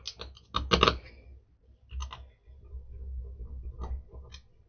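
Small plastic clicks and taps as the GHD SS4 hair straightener's heater, wires and casing parts are handled and fitted back together: a quick cluster of clicks in the first second, then a few scattered ones, with a low handling rumble in between.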